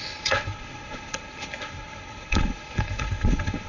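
Plastic clicks and knocks from hands working the plastic casing of a small CRT television: one sharp click about half a second in, a few faint ticks, then duller knocks in the second half.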